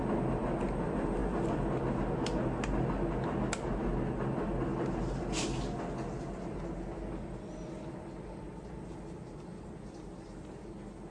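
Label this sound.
rumble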